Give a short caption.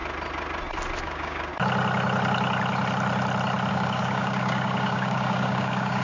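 Small diesel engine running steadily at idle.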